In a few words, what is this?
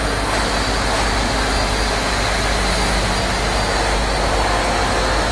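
diesel train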